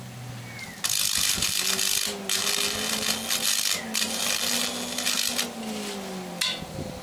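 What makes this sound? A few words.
electric arc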